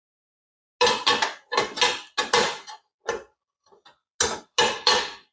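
Metal parts of a Coleman 4-in-1 portable propane grill clattering as the griddle/grill plate and wok lid are nested into the grill bowl: a series of quick clanks and knocks in clusters, starting about a second in and again near the end.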